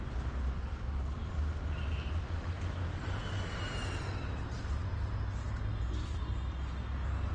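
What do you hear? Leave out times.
Steady road traffic noise from passing cars and engines, a continuous low rumble.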